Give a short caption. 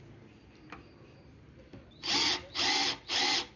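Worx 12 V cordless drill-driver with a twist bit drilling into wardrobe board, run in short trigger bursts.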